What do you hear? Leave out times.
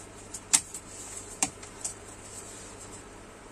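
White ABS plastic pot-rack shelf rings and legs clicking and knocking as the rings are fitted and snapped onto the legs: a series of irregular sharp clicks.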